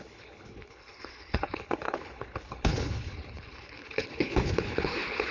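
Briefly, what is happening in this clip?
Aerial fireworks going off: a string of sharp bangs from shells bursting.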